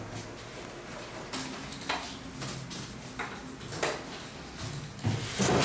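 Light knocks and clatter of paper cups on a serving tray as they are carried and set down on a wooden table. Near the end a much louder, noisy sound suddenly sets in.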